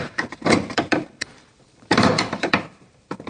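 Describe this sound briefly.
Clatter and knocks from gloved hands, wires and a screwdriver working inside a metal breaker panel, in about five short bursts with pauses between them.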